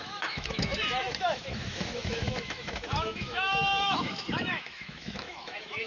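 Footballers shouting to each other on an open pitch, with one long held call about two-thirds of the way in. A few short sharp knocks are heard in the first second and a half.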